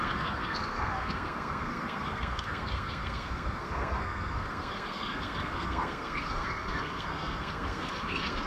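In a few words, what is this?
animal calls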